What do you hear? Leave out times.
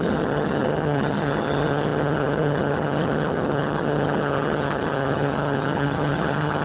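R42 New York subway train running through a tunnel, a loud steady rumble of wheels on rail heard from inside the front car.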